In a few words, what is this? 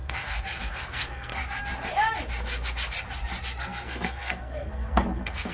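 sandpaper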